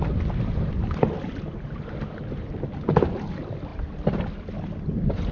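Wind buffeting the microphone over open water, a steady low rumble, with a few brief knocks about one, three and four seconds in.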